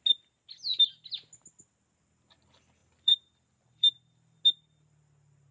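Handmade bamboo bird-call whistle (tolung) blown to lure puling birds: about six short, sharp, high whistled notes, in a quick group of three with a falling note about a second in, then three more evenly spaced after a pause.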